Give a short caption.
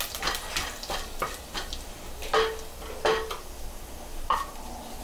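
Whole spices crackling in hot ghee in a nonstick pot, the tempering step.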